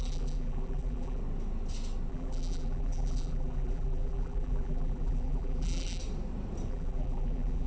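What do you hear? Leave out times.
Inside a MAN A22 city bus under way.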